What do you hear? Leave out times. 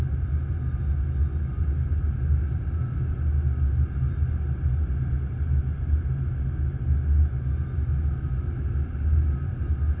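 Steady low rumble of an Airbus A330-200's flight deck on approach, from the engines and the airflow over the nose. It carries faint whines that drift slowly in pitch.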